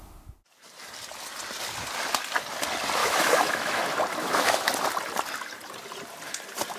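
Mountain bike tyres rolling through mud and puddles, a wet splashing noise with many small clicks and rattles from the bike, starting about a second in and loudest in the middle.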